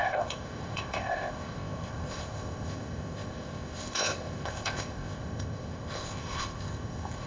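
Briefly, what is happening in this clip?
Knife blade clicking and clinking against the bottom and sides of a glass baking dish while cutting soft tofu pudding into small pieces.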